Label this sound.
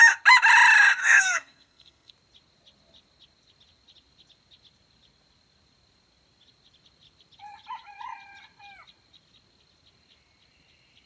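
rooster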